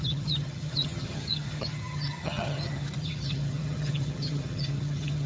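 Duckling peeping repeatedly while held in the hand: short, faint, high cheeps about twice a second.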